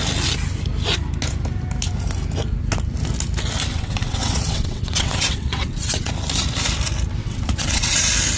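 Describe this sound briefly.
Small plastic toy monster trucks and toy planes being handled and pushed across a concrete floor: scattered plastic clicks and knocks.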